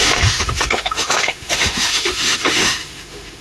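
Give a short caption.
A plate and cutlery being handled and set down on a cloth-covered floor mat.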